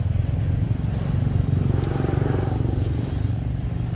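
A motor running steadily with a low, even hum, and a few faint clicks over it.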